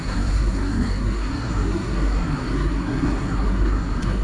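Steady low mechanical rumble and hum of the water taxi's onboard machinery, mixed with wind buffeting the microphone on the open deck.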